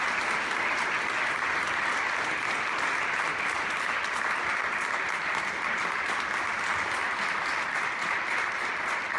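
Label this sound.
applause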